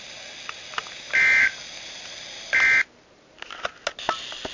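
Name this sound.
weather radio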